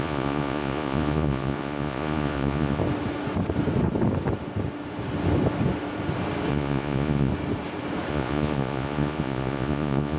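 Wind buffeting the microphone in uneven gusts over a steady machinery hum.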